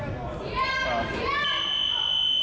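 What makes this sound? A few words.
whistle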